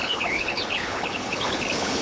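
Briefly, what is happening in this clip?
Steady rush of river water running over a low weir, with birds chirping on and off throughout.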